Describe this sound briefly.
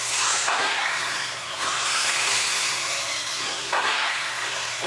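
Radio-controlled 4WD buggies racing on an indoor dirt track.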